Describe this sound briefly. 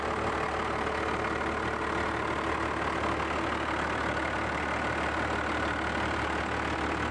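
Cummins turbo-diesel with compound turbos and a new HX35 turbocharger, idling steadily just after start-up.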